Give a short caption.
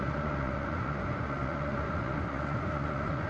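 Airliner cabin noise at cruise: a steady rush of airflow with a constant engine hum.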